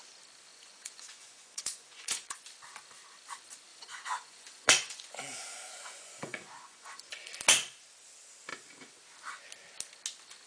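Pliers gripping and working a divider out of a block of hard, brittle salt soap: a run of sharp clicks and cracks with short scraping creaks, the two loudest snaps about four and a half and seven and a half seconds in.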